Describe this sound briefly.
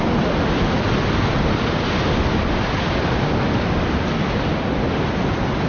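Whitewater rapids rushing loudly and steadily around a kayak running them, with water churning against the boat and paddle.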